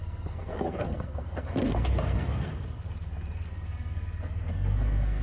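Jeep Wrangler engine rumbling low as it crawls up a rock ledge, throttle rising about two seconds in and again near the end, with rocks crunching and scraping under the tyres.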